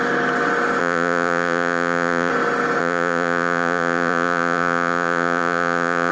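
Steady electrical hum with a few faint, even tones over a light hiss; no clicks or other distinct sounds.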